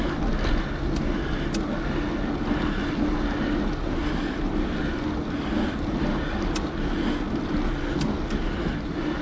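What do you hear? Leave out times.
A bicycle rolling steadily along a paved path, with wind rumbling on the microphone and light clicks and rattles from the bike scattered throughout.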